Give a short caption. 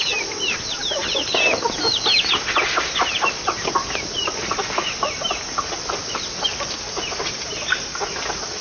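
A flock of free-range chickens clucking and chirping as they feed.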